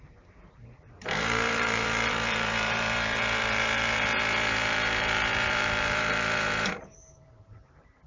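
A motor starts suddenly, runs at one steady pitch with a strong hum for about five and a half seconds, then cuts off.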